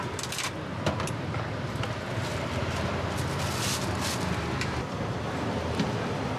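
Steady rumble of passing street traffic, with scattered sharp clicks and a few short hissing bursts on top.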